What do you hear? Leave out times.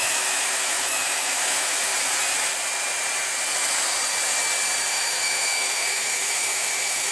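1.7 kW electric lawnmower motor, run bare on its belt-pulley housing, switched on.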